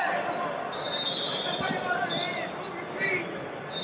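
Wrestling shoes squeaking on vinyl mats as the wrestlers shift their feet: several short squeaks and one longer high squeal about a second in, with a few sharp taps. Murmur of voices in a large, echoing hall underneath.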